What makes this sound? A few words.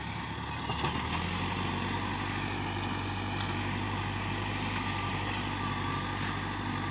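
backhoe engine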